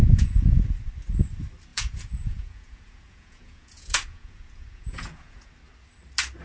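Dry twigs and thin branches snapped by hand into kindling: rustling as the branches are handled at first, then about five sharp snaps, the loudest about four and six and a half seconds in.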